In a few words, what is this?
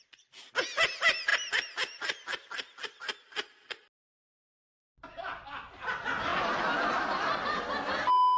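laughter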